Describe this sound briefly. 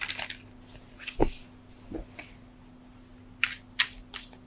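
A deck of tarot cards being shuffled and cut by hand, with soft card rustles and slaps.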